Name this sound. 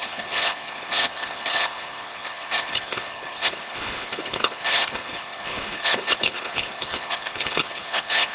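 clicks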